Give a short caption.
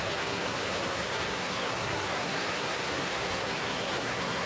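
Loud, steady rush of flowing river water, an even hiss that never lets up.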